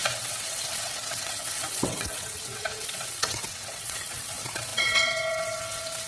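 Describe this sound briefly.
Minced garlic sizzling in hot oil in a frying pan, stirred with chopsticks that click against the pan now and then.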